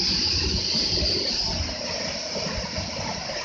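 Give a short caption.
Waterfall pouring, a steady rush of falling water with a low rumble under it.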